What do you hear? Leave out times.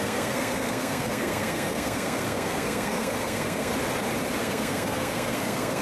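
Water rushing and churning over rock slabs and through a narrow rock channel in a shallow cascade, a steady loud rush.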